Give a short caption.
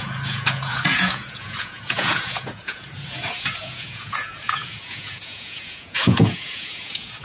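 Clay bowl and stainless steel mixing bowl clinking and knocking irregularly as chopped onions, green chillies and garlic paste are scraped in by hand and mixed into ground red lentil paste.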